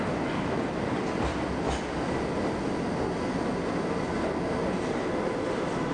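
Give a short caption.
Subway train of R32 cars running through an underground station: a steady rumble and rattle of steel wheels on the rails.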